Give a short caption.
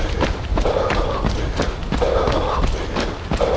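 A runner's footsteps at a steady pace on a dirt forest path.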